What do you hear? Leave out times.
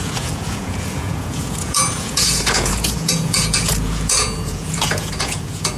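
Scattered light clicks and clinks, coming irregularly and sometimes in quick clusters, as a kitten plays with a wand teaser poked through the bars of a wire cage.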